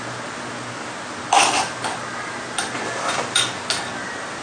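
Small metal Allen key clicking and tapping against a tricycle's handlebar. One sharp click comes about one and a half seconds in, followed by a scattering of lighter, irregular ticks.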